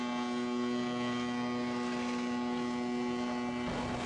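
A ship's horn sounding one long steady blast; about four seconds in, a loud rushing splash joins it as the ship's hull hits the water broadside in a side launch.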